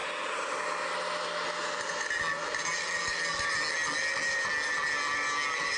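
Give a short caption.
Corded angle grinder with a T27 grinding disc, pressed hard against a steel weld and grinding it down, a steady whining grind throughout.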